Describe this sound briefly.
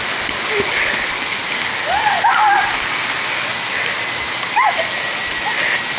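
Steady loud hiss of noise on the recording.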